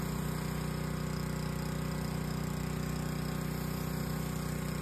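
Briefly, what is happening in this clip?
Pressure washer running steadily, driving a JANZ 20-inch surface cleaner whose spinning spray bar blasts water onto concrete: an unbroken motor hum under the hiss of the spray.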